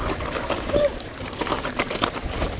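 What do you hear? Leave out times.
Mountain bike descending fast down a steep dirt singletrack: a continuous rough rumble of knobby tyres over dirt and grass, with frequent rattles and knocks from the bike over bumps.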